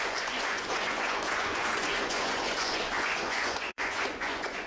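Crowd applauding: many hands clapping together in a dense, loud patter that breaks off for an instant about four seconds in.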